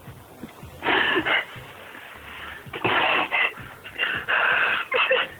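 A young man crying quietly: a run of short, breathy sobs and gasping breaths, with a few sharper catches near the end.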